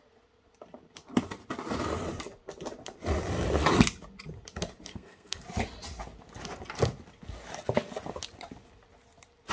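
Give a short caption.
A cardboard shipping box being opened by hand.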